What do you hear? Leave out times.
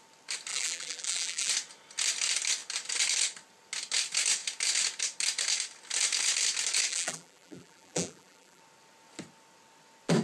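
A 3x3 Rubik's cube being turned fast in a speedsolve.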